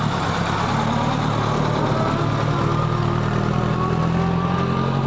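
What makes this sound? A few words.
car engine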